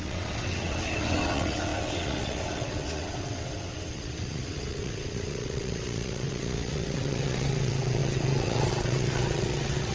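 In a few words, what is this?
engine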